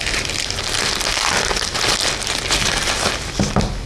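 Plastic parcel packaging crinkling and rustling as it is unwrapped by hand, in irregular crackles with a sharp one near the end.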